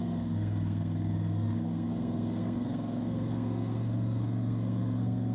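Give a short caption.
Twin-turbo 438 billet LS small-block V8 of a Corvette C6 drag car running on a hub dyno.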